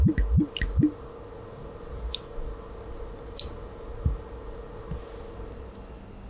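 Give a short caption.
Cloudy nigori sake glugging out of the neck of a Tozai Snow Maiden bottle into a glass.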